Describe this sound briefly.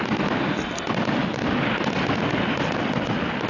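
Starmine fireworks barrage: a rapid, continuous run of shell bursts and crackling.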